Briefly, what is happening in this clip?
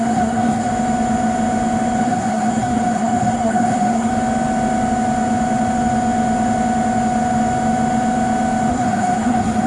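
FPV drone's brushless motors and propellers whining steadily in flight, heard from the onboard camera.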